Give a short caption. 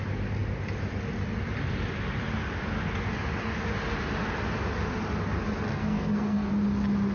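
A motor vehicle's engine running steadily under road and wind noise.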